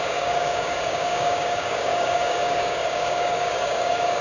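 TIG welding arc burning steadily on a vertical-up fill pass at about 140 amps: an even hiss with a steady high hum.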